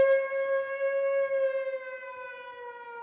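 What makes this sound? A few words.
siren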